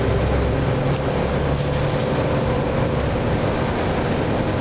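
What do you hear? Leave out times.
Steady drone of a bus's engine and tyres heard from inside the bus, with a faint steady whine.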